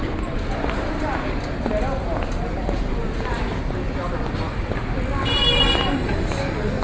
Jian road, Shanghai - in the Street
Walking the streets in the small community, Pedestrians, Traffic Sound, Binaural recording, Zoom H6+ Soundman OKM II ( SoundMap20131126- 30)
Shanghai, China, 26 November